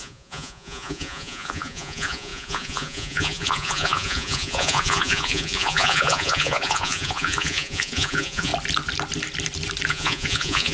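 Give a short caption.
Wire balloon whisk beating fresh cream and sugar by hand in a glass bowl: wet sloshing and tine scraping.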